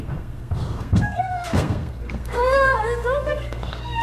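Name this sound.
thunk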